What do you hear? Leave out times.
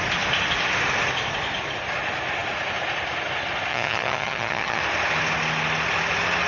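Skip-loader truck's diesel engine running steadily, driving the hydraulic lift arms that lower a steel skip container onto the ground.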